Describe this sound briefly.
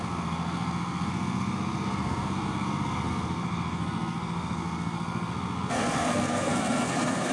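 Claas Columbus combine harvester running in the field.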